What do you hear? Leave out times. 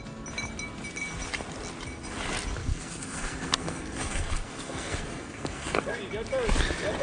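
Footsteps and rustling of dry brush and saplings as a person pushes through a dense thicket, with scattered snaps and knocks.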